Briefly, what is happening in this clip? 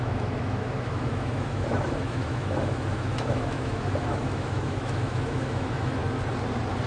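Mixed vegetables and peas sizzling steadily in a pot over raised heat, with a wooden spatula stirring and scraping through them.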